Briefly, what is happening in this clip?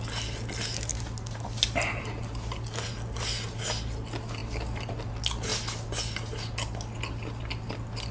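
Close-miked chewing and biting of saucy, spicy glazed chicken drumsticks: irregular wet smacks and crunches.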